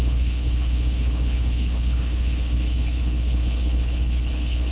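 Steady electrical mains hum with a ladder of evenly spaced overtones over a faint hiss. The brush strokes on the paper are not heard above it.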